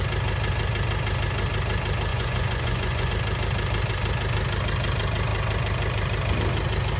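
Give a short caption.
Farm tractor engine running steadily at idle.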